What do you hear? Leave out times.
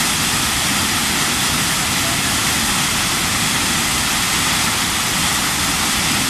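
Waterfall pouring into a river pool: a steady, unbroken rush of water.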